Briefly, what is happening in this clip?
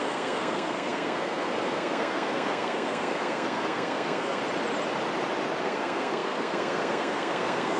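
Steady rushing of a mountain river flowing through the rocky gorge, with a few faint high chirps now and then.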